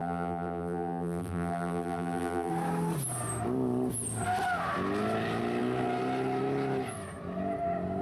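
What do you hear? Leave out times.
Drift car's engine revving up and down again and again, its pitch climbing and falling with each throttle stab, over the hiss of tyres sliding sideways. The engine note dips briefly a few times.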